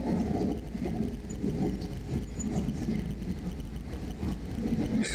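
Airbus A320 cabin noise on approach: the steady low rumble of the engines and airflow past the fuselage, heard from a window seat over the wing. A brief sharp sound comes about five seconds in.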